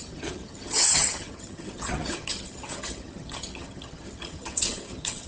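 A person eating by hand: soft chewing and biting, with small clicks of fingers against steel bowls. One louder, noisier bite or crunch comes about half a second in.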